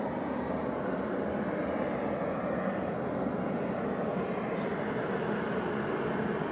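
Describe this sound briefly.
Handheld gas torch burning with a steady rushing noise as its flame heats a glass cane being pulled.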